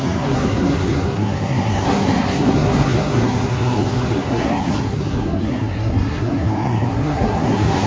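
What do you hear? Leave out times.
A field of dirt late model race cars racing around a dirt oval, several engines running at once, with cars passing close one after another.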